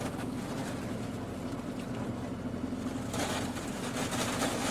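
Outboard motor running steadily as the boat breaks through thin lake ice, the ice crackling and scraping along the hull; the crackle grows louder about three seconds in.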